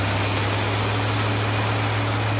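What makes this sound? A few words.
construction machinery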